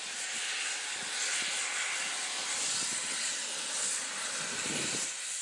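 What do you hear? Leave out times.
Manor-class 4-6-0 steam locomotive 7828 Odney Manor pulling away with a loud hiss of steam.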